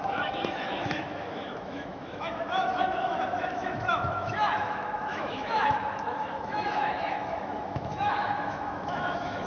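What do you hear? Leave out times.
Shouts and long drawn-out calls from people at a futsal game, some rising in pitch, with the thuds of the ball being kicked and bouncing on the hard court.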